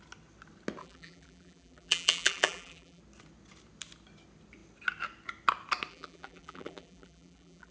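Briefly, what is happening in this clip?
Hard plastic unicorn-shaped clay container handled and pried open, its two halves clicking and crackling.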